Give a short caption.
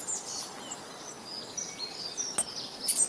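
Birds chirping in the background, with irregular sharp taps and clicks from hand work with leather and tools at a workbench.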